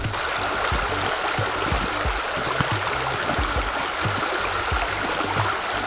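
Shallow rocky creek running over stones, a steady rushing of water, with scattered soft low thumps underneath.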